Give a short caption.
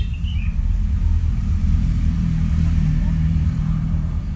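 A motor vehicle engine running close by.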